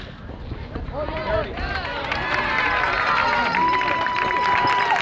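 Metal baseball bat hitting a pitched ball with one sharp crack, followed by spectators shouting and cheering that builds over the next few seconds, one voice holding a long call near the end.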